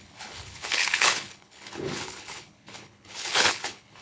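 Plastic bubble wrap crinkling as it is unwrapped by hand, in several loud rustles, the strongest about a second in and again near the end.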